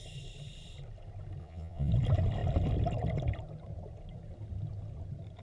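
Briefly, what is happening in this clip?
A scuba diver breathing through a regulator underwater: a short hiss of inhalation.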